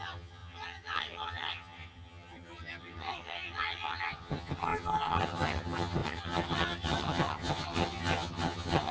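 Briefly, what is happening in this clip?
Indistinct shouting of rugby players calling to each other during open play, a number of voices overlapping.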